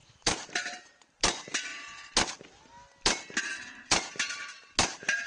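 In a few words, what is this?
pistol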